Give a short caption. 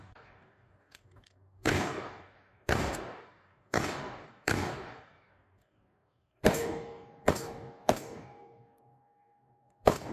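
Ruger Max-9 9mm pistol fired about sixteen times in uneven strings of shots, the last pair close together.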